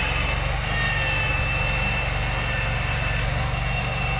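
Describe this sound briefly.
Remote-controlled mower's engine running steadily as it cuts tall grass on a slope, with a faint higher whine that rises and falls now and then.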